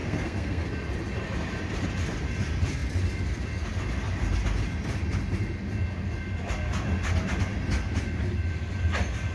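Freight train passing at close range: steel wheels of tank cars and covered hopper cars rolling over the rail with a steady low rumble and clickety-clack, with several sharper clacks near the end.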